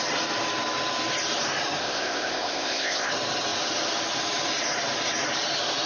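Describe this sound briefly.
Karcher WD 3 wet-and-dry vacuum cleaner running steadily, its floor nozzle sucking debris off artificial grass, with a few short rasps as the nozzle sweeps the turf.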